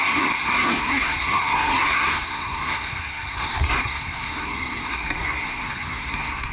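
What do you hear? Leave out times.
Vintage 125cc two-stroke motocross bike engine under race load, its pitch rising and falling again and again as the throttle is worked through the gears, with wind rushing over the mounted camera and a few low thumps.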